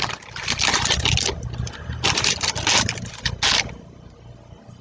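Clear plastic bag crinkling and rustling in irregular bursts as swatch sticks are handled inside it, stopping about four seconds in.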